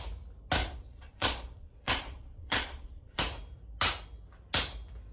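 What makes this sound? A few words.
hammer on anvil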